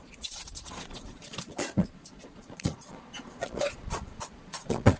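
Scattered clicks and knocks of a key-opening corned beef tin being handled as its opening key is fitted to the tin's tab, with a louder knock near the end.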